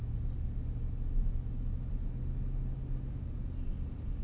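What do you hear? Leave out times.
Car engine and road noise heard from inside the cabin while driving: a steady low rumble, with the engine's hum rising and falling as the car speeds up and slows.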